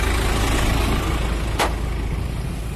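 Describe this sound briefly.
Highway traffic passing.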